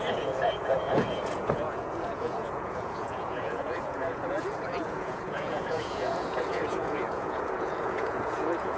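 Indistinct chatter of people talking near the microphone, steady throughout, with no single clear voice.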